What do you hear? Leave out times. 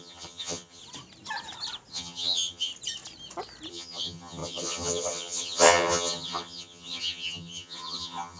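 Chicks peeping in a steady stream of short, high chirps while a hen clucks low among them, with scattered light pecking clicks.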